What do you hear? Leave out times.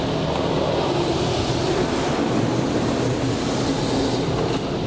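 High-pressure water jets of a LaserWash touch-free car wash spraying onto a car's body and windscreen, heard from inside the cabin as a loud, steady hiss over a low hum.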